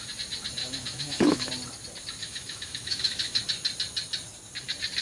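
Insects calling in a rapid, even pulse, about nine pulses a second. A sharp knock about one and a half seconds in is the loudest sound, and a fainter click comes near the end.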